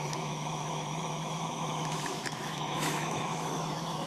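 An engine running steadily with an even low hum, with a few short clicks over it.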